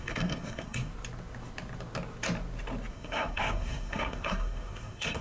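Light, irregular clicks and taps of 3D-printed plastic parts being handled as a plastic swing arm is fitted onto its metal hinge pin, with one sharper click near the end.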